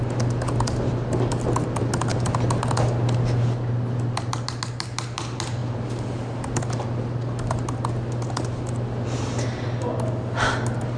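Typing on a laptop keyboard: scattered key clicks, with a quick run of taps about three and a half to four and a half seconds in, over a steady low hum.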